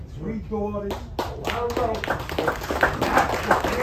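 Audience applause that breaks out about a second in and builds, with voices talking over it; a person speaks just before it starts.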